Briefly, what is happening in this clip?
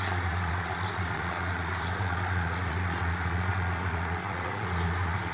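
Bulldozer's diesel engine running steadily as a low drone, with light clinks scattered throughout.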